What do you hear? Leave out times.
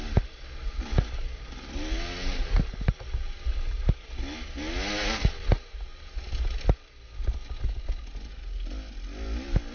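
KTM dirt bike engine revving up and down as the rider works the throttle and gears, heard close up from a bike-mounted camera, with sharp knocks and clatter from the bike over rough ground.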